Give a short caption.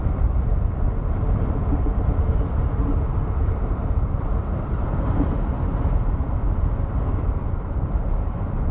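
Steady wind noise and road rumble on the upper deck of a moving double-decker tour bus driving along a highway.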